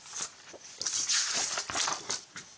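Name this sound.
paper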